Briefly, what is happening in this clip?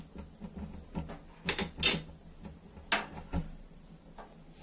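A steel spoon scrapes and knocks against a metal kadhai as a thick amla paste and sugar are stirred.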